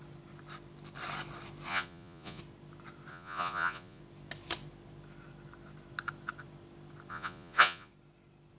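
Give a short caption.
A wooden card holder being handled and opened by hand: several sharp clicks, which fit the metal press stud on its leather strap, and short scrapes and rubs of wood on wood, over a faint steady low hum.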